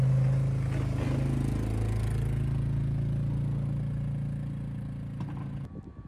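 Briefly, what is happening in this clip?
ATV engine running steadily as the ATV plows snow with a front blade.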